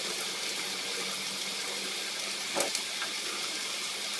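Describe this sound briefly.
Sliced onions sizzling steadily in hot oil in a wok, being lightly fried.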